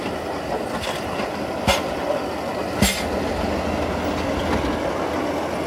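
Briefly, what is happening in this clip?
Mahindra 2555 tractor's diesel engine running while its front snowplow blade pushes and scrapes snow across gravel.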